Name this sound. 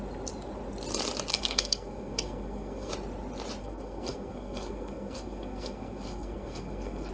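chewing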